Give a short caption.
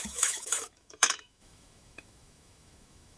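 Wire whisk beating a thin batter in an enamel bowl: quick, continuous clinking and scraping of metal against the bowl with a few short pauses.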